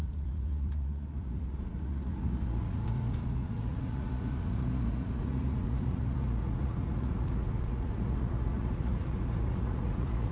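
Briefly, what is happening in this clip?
Cabin sound of a 2001 Honda Capa's 1.5-litre engine with CVT automatic.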